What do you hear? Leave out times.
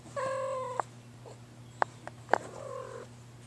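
Grey tabby kitten meowing.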